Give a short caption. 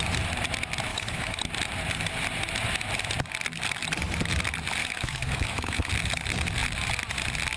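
Motorboat under way on a lake, engine running beneath a steady rushing noise, with uneven gusts of wind on the microphone.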